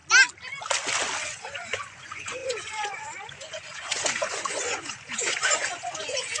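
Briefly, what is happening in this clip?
Children splashing through shallow sea water in several long bursts, mixed with children's voices.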